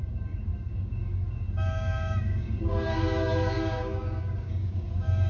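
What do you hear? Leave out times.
Approaching train's locomotive horn sounding a chord in separate blasts.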